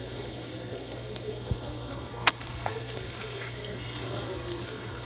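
Chicken pieces frying in a skillet, a steady sizzle, with one sharp click about two and a half seconds in.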